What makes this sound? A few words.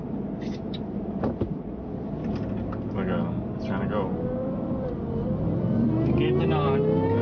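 truck engine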